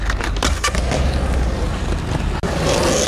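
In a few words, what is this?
skateboard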